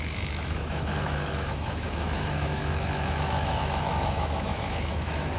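Steady low hum of a large motor yacht's engines running at slow manoeuvring speed, over a faint hiss of background noise.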